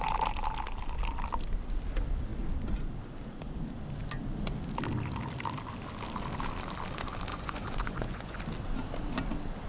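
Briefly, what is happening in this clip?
Water poured from a metal kettle into a steel camping mug of tea, in two pours, over scattered sharp clicks.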